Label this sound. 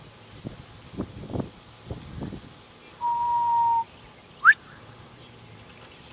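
whistle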